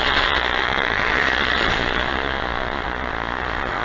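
Steady rushing noise of street traffic, with wind rumbling on the microphone.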